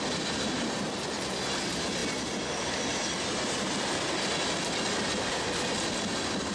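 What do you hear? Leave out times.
Freight cars of a long mixed freight train rolling past close by, steel wheels running on the rails in a loud, steady rumble.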